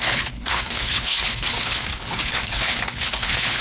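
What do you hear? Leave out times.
Small plastic bags of diamond-painting drills crinkling as they are handled and shifted, a continuous rustle that rises and falls.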